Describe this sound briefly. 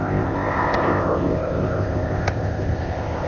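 Cessna 172R's piston engine and propeller droning steadily at reduced power as the aircraft comes in on final approach to land. A few faint clicks sound over it.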